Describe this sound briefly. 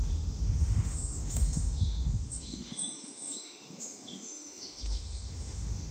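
Small birds chirping.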